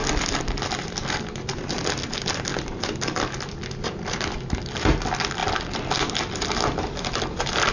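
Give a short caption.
Thin wrapping around a rolled canvas being crinkled and torn open by hand.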